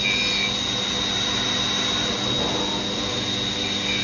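CNC milling machine spindle running a ballnose end mill through polyurethane model board on a finishing pass: a steady high whine over a steady machine hum, with a brief higher tone joining a moment in and again near the end.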